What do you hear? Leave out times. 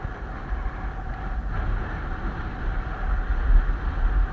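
Skis sliding over groomed piste snow, a steady rushing hiss, with wind rumbling on the microphone underneath.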